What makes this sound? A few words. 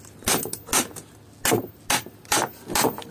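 hammer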